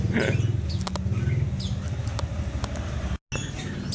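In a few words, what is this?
bulbul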